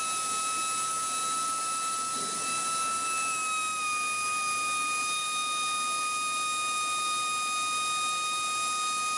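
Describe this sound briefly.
Gison GPD-231 air-powered drill running on compressed air.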